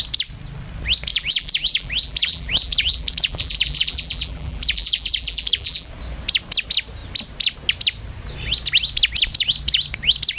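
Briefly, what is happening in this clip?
Bar-winged prinia (ciblek) singing.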